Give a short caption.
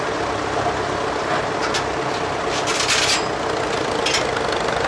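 Tandem Fordson Super Major tractor's four-cylinder diesel engines running steadily under load as the rig pulls along a dirt track.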